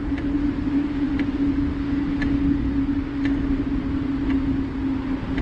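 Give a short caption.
Riding along a paved path, heard from the rider's action camera.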